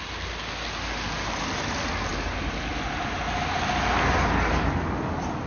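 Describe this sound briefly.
A vehicle driving past.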